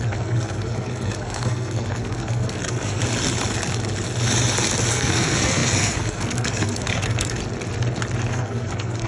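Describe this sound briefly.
Shrimp, corn and mushroom sauce simmering and bubbling in a frying pan over a steady low hum.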